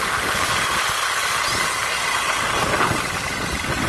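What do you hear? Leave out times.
Running engine and road noise of a small vehicle heard from aboard as it rides along, rising and falling in places.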